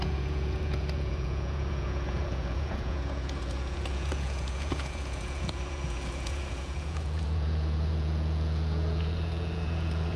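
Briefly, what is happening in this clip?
Diesel engine of an LKT 81 Turbo forestry skidder running steadily.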